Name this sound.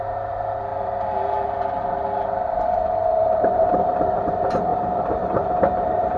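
jaw crusher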